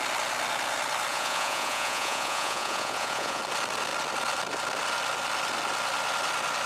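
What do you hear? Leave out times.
John Deere 8400 tractor's six-cylinder diesel engine idling steadily.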